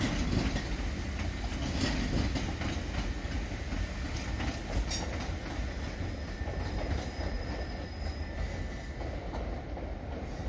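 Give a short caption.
Southern Class 377 Electrostar electric train moving slowly through the station with a steady low rumble.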